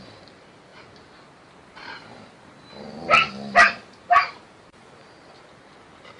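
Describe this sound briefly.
Animal cries in the dark.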